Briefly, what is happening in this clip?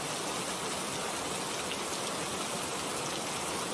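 Steady, unchanging hiss of noise, even like heavy rain or white noise, with no distinct events.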